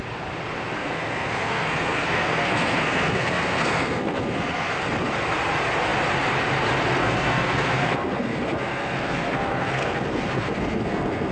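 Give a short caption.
Diesel semi-truck engine idling steadily under a continuous rushing noise at a fuel island.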